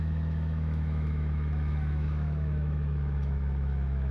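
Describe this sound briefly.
Heavy truck's diesel engine running hard under load as the timber-laden truck's rear wheels spin on a steep muddy slope without climbing.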